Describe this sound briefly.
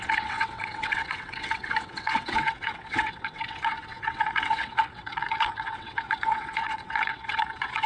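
GoGo ultralight mobility scooter riding over rough asphalt: a steady electric-motor whine under constant dense rattling and clicking as its solid, non-pneumatic tyres jolt over the surface.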